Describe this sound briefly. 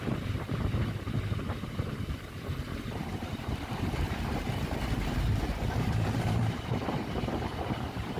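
Engine and road noise of a vehicle driving along a road, heard from its side window, with wind rushing at the microphone.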